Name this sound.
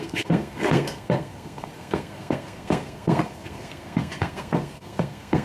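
puppy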